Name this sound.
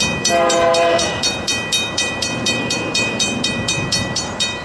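train horn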